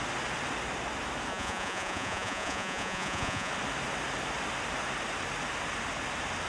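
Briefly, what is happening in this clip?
City street ambience with passing traffic.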